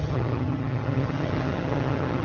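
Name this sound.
truck engine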